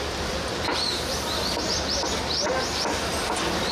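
Steady hiss with irregular sharp knocks, and a quick run of short high squeaks about one and a half seconds in.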